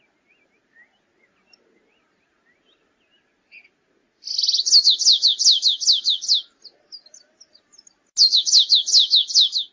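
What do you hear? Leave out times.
Stripe-tailed yellow finch (canário-rasteiro) singing: two loud trills of rapid, repeated downslurred notes.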